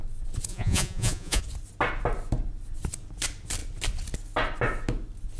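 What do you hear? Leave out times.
A deck of Oracle Ombre et Lumière oracle cards shuffled by hand: a run of quick, irregular flicks and taps of cards against one another.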